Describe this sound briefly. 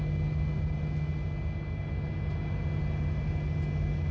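City bus driving along, heard from inside the passenger cabin: a steady engine drone with road noise and a few thin high whines.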